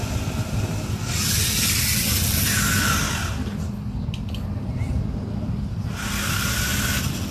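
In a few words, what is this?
RC car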